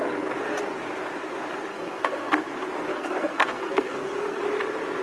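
Land Rover engine running steadily with a low hum, along with a few sharp clicks in the second half.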